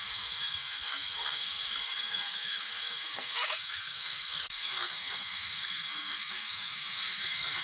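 Small chainsaw running and cutting into a wooden log, sped up to double speed, giving a steady high-pitched hiss and whine. The sound breaks off for an instant about four and a half seconds in.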